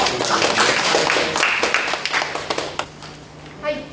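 A small group clapping hands in short, quick, uneven claps; the clapping dies away about three seconds in.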